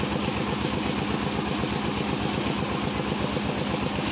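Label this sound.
water pump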